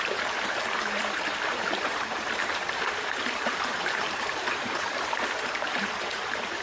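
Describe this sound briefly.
A stream running steadily, an even rush of flowing water.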